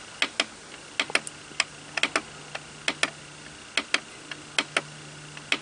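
About a dozen sharp clicks at irregular intervals from pressing the switch and handling the plastic case of a hand-held power bank with a built-in LED flashlight.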